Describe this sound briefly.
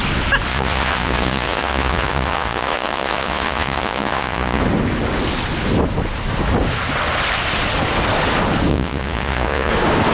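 Loud, steady rush of water with heavy wind buffeting on the microphone.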